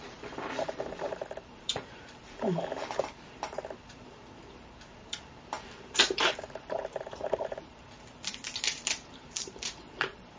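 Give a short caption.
Cooked blue crab shells cracking and clicking irregularly as the crabs are picked apart by hand, with wet chewing between.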